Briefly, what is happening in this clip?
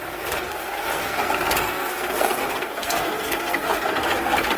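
Powertrac 439 Plus tractor's three-cylinder diesel engine running under load while it pulls a tine cultivator through soil, with a steady mechanical clatter and rattling.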